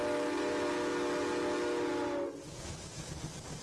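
Steam locomotive whistle blowing one long steady blast of several tones together, cutting off about two and a half seconds in; a quieter rumbling noise follows.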